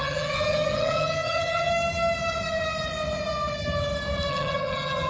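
Malaysian public warning siren in one long wail, its pitch rising slowly for the first half and falling slowly for the second, over a low background rumble.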